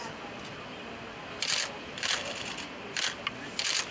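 Camera shutter firing in short rapid bursts, four of them in the second half, over a faint outdoor background.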